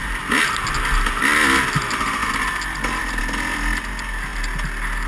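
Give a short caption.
Dirt bike engine under way, its revs surging up and down as the bike is ridden along a rough trail.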